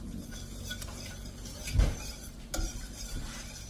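Wire whisk stirring a thick sour-cream and mustard sauce in a stainless steel skillet, quietly, with one sharp clink of the whisk against the pan about halfway through.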